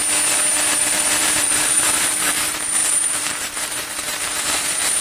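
Sullair rotary screw air compressor running under electric motor drive: a steady machine noise with a constant hum and a high, thin whine over it.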